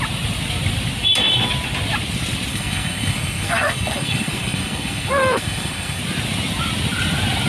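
Grey francolins (desi teetar) giving two short, soft, wavering calls about midway through, over a steady low rumble. A brief sharp sound about one and a half seconds in is the loudest thing.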